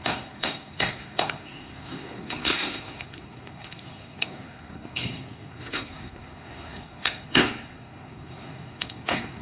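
Eggs tapped against the rim of a steel bowl: a run of sharp clicks, about two or three a second, then the shell cracking open about two and a half seconds in. A second egg is tapped and cracked near the end.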